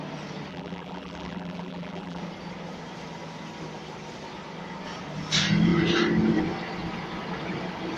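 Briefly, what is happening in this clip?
Scania L94UB single-deck bus's diesel engine and drivetrain heard inside the cabin while driving: a steady hum that swells several times as the engine works harder, with a brief hiss a little past the two-thirds mark.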